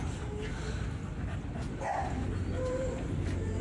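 An American Bully puppy gives one short bark or yip about two seconds in, followed by faint whining near the end.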